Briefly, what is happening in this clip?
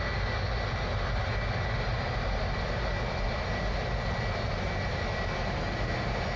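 Jet engines of a Boeing 757-200 taxiing in: a steady rumble with a high whine, growing slowly louder as the aircraft approaches.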